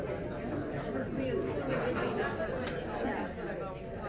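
Many people talking at once in small table groups: a steady hubbub of overlapping conversation. A single brief click sounds about three seconds in.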